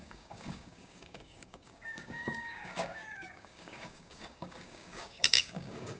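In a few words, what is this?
chicken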